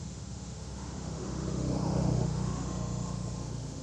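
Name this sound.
vehicle engine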